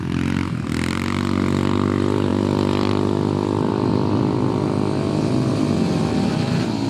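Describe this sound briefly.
Sport ATV (quad) engines racing on a dirt track, the pitch rising and falling as the riders throttle on and off through the corners.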